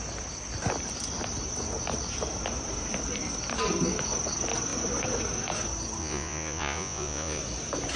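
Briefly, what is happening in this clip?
Insects chirring in one steady high-pitched drone, with faint scattered taps of footsteps on a steel rail and gravel.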